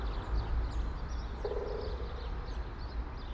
all the mornings of the ... - apr 4 2013 thu